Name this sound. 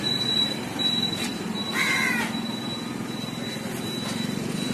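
animal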